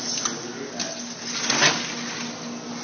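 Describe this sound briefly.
Metal collar tags on a whippet jingling in a few short, light bursts as the dog jumps and pounces, over a faint steady hum.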